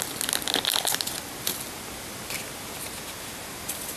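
Thin plastic sachet crinkling in the fingers as the crumb coating powder is shaken out of it, a cluster of crisp crackles in the first second or so. After that, only a few faint light rustles as the coating is worked onto the ball in the plastic tray.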